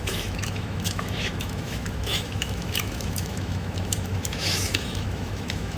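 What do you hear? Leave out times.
Close-up eating sounds of braised pig's trotter being bitten and chewed: scattered wet smacks and clicks, over a steady low hum.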